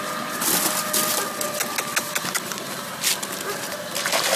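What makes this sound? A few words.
water splash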